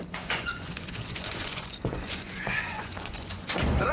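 Keys jangling and clicking in the front-door lock as the door is unlocked and opened, with a loud thud near the end.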